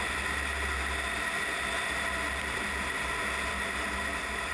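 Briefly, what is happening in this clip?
Cessna 172 Skyhawk's piston engine and propeller droning steadily, heard from a wing-mounted camera with rushing air over the microphone, as the plane descends over the runway to land.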